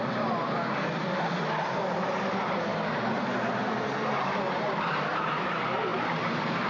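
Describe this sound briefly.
A pack of National Saloon Stock Cars racing, several engines running and revving together with tyres skidding through the bends. The sound stays steady and loud throughout.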